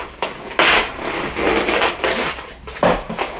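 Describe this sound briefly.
A long cardboard candy-bar box being pulled open and handled: irregular scraping, tearing and rustling of cardboard.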